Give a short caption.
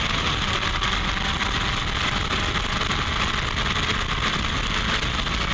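Heavy wind noise buffeting the camera, over the engine of a 1984 Royale S2 sports racer running at speed.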